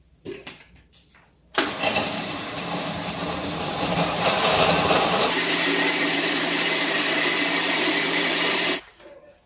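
Countertop blender running, puréeing tomatoes, onion and garlic for a salsa. It starts suddenly about one and a half seconds in, settles into a steadier hum partway through and stops suddenly near the end. A few light knocks come before it starts.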